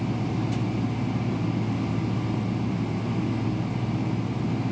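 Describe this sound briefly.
Steady low drone of a Boeing 777-300ER's GE90-115B engines at idle thrust, heard inside the passenger cabin while the jet taxis, with a deep hum and faint steady whining tones above it.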